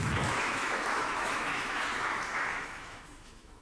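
Audience applauding: fairly quiet, even clapping that dies away about three and a half seconds in.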